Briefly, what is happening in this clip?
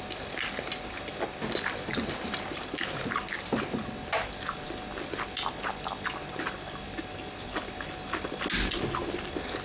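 Close-miked eating sounds of two people eating fufu, okra soup and grilled mackerel by hand: quiet chewing with many small scattered clicks.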